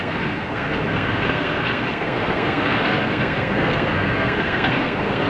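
Large sheet-fed perfecting printing press, which prints both sides of the sheet, running at speed: a steady, dense mechanical noise.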